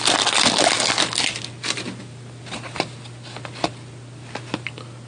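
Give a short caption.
Foil wrapper of a hockey card pack being torn open and crinkled.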